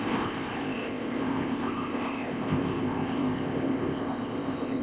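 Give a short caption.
Freight train wagons rolling past close by at speed: a steady rumble and rattle of wheels on the rails.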